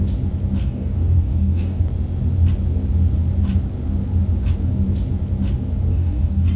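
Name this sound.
hum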